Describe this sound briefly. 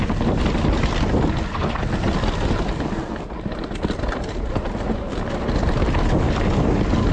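Specialized Turbo Levo electric mountain bike riding fast down a dirt trail: tyres on dirt and dry leaves, with many small knocks and rattles from the bike, under heavy wind noise on the microphone.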